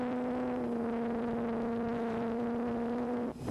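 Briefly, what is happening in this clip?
Multirotor drone's electric motors and propellers buzzing steadily, the hum shifting in pitch now and then, with wind rushing over the onboard camera's microphone.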